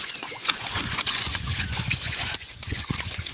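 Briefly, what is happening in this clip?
Wet nylon cast net handled in shallow water: small clicks and rustles of mesh and line.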